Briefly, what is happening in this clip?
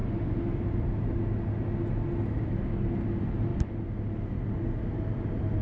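Cabin noise inside an Airbus A350-900 rolling on the ground after landing: a steady low rumble from its Rolls-Royce Trent XWB engines and the wheels on the runway.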